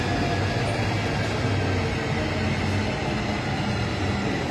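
Steady engine drone with an even low hum and a faint high whine, holding constant throughout.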